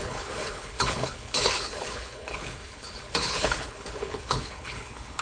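Metal spatula scraping and stirring lobster pieces and green onion around a wok over a steady frying sizzle, with several louder scrapes against the pan.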